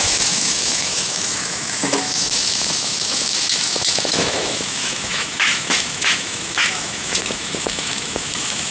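Whole koral fish (barramundi) sizzling on a wire grill over a charcoal fire. A loud burst of hissing right at the start dies down over a couple of seconds into a steady sizzle, with scattered sharp pops and clicks through the middle.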